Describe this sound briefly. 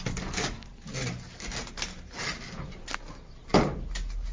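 PVC rainwater pipe fittings being handled and pushed together by hand: irregular knocks and clicks.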